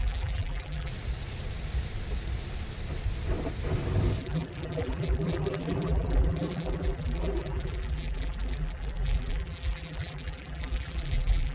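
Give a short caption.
Heavy rain on a first-generation Toyota Alphard and its tyres hissing on the flooded road at highway speed, heard from inside the cabin as a steady wash of noise over a deep rumble.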